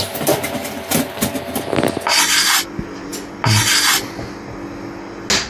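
Welded steel wire mesh being handled and fitted: scattered light clicks and taps of wire on wire, with two short scraping rubs about two and three seconds in.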